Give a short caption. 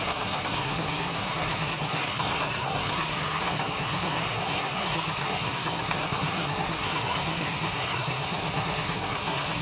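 Diesel engine driving a clay brick extrusion machine, running steadily at a constant speed.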